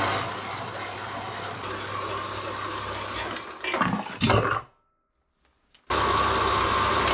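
Metal-cutting horizontal bandsaw running as its blade cuts through square steel tube at a 45-degree angle. About three and a half seconds in, the cut-off piece drops and clatters into the tray below. After about a second of silence the saw runs again briefly and then stops.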